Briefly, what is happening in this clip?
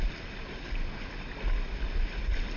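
Muffled low rumbling from wind and river water on a GoPro's microphone, with frequent irregular bumps as the angler wades downstream through the current.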